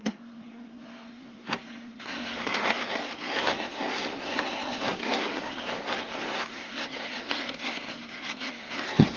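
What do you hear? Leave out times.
Paper towel rubbing and crinkling against the brass parts of an old Diebold safe combination lock as they are wiped clean.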